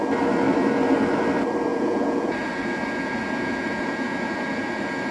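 Steady fan noise with a thin, constant high whine, from the JASIC TIG 200 inverter welder's cooling fan running while the machine is switched on. A lower hum drops out and the sound shifts slightly about two and a half seconds in.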